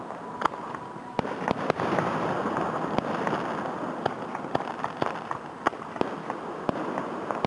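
Aerial firework shells bursting, heard from about a quarter mile away: a string of sharp bangs at irregular intervals, roughly one a second, over a steady background of noise.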